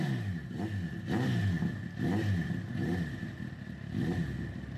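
Honda CBR 1000cc sportbike's inline-four engine revved in a string of throttle blips, about one a second, the revs rising and falling each time.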